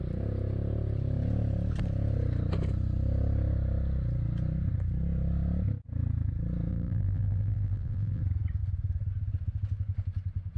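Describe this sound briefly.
Motorcycle engine running while riding, its pitch rising and falling with the throttle.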